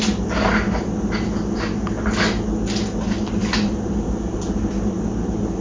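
Steady low hum of room tone with faint, scattered rustles and light clicks.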